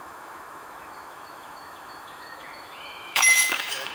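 Disc golf putt striking the chains of a metal chain basket about three seconds in: a sudden jangling crash with high ringing that fades, the disc caught in the chains and dropping in for a made putt.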